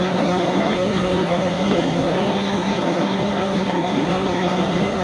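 Small boat's outboard motor running steadily at cruising speed, a constant engine hum with a rush of water and wind noise underneath.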